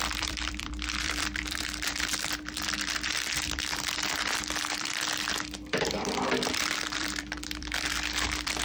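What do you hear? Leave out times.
Crinkling and tearing of a Parle-G biscuit packet's plastic wrapper, with scissors cutting the inner plastic sleeve.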